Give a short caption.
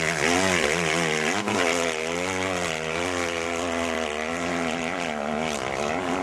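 Engine of a Honda 250 four-stroke dirt bike being ridden, its pitch rising and falling again and again as the rider works the throttle.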